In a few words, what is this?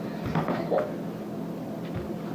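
room tone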